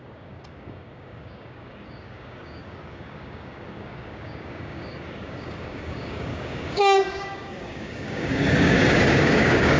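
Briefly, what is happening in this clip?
A freight train approaches.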